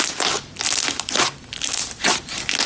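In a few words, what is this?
slime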